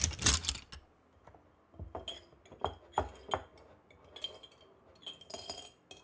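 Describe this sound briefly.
Small hard objects clinking and knocking as they are handled.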